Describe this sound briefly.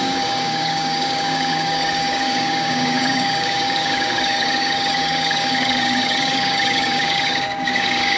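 CNC lathe turning an aluminium cone.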